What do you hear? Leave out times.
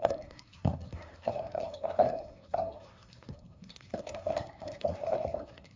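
Welsh Harlequin ducklings in a tub of water.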